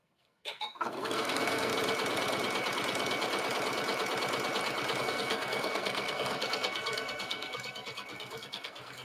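Sewing machine stitching through overlapping leather scraps. After a couple of clicks about half a second in, it runs at a steady fast pace of rapid even needle strokes, then gets quieter over the last few seconds.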